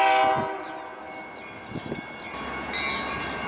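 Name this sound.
train horn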